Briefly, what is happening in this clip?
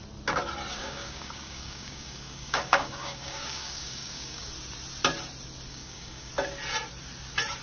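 Vegetables and chicken sizzling on a Blackstone flat-top griddle, with metal spatulas scraping and clacking against the steel plate as the food is pushed together; about a dozen sharp scrapes stand out over the steady sizzle.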